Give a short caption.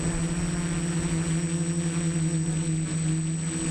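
Mini tricopter's electric motors and propellers buzzing steadily in flight, heard close up from the keychain camera on its frame.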